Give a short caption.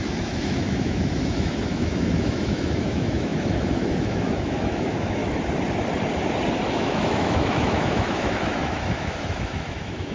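Ocean surf breaking and washing up a sandy beach.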